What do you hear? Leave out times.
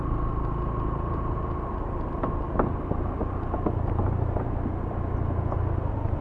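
Yamaha YBR 125G motorcycle's single-cylinder four-stroke engine running steadily on the move.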